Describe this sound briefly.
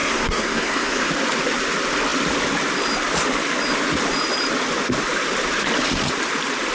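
A low-flowing stream running steadily.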